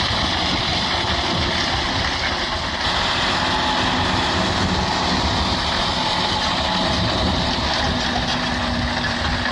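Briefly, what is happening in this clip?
John Deere 6215R tractor's six-cylinder diesel engine working under load while pulling a Kverneland reversible plough through the soil.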